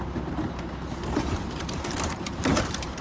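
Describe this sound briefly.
Mack LE garbage truck's diesel engine idling steadily while plastic wheeled carts are hand-dumped into its front carry can.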